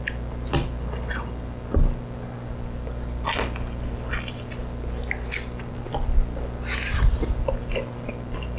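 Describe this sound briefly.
Close-miked chewing of a pretzel dog with a baked-on cheese crust: scattered wet mouth clicks and small crunches.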